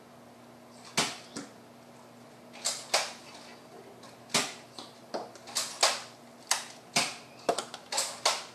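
Plastic clicks and clacks from a toy Nerf foam-dart blaster being handled and worked: about a dozen sharp clicks at irregular intervals, coming faster in the second half.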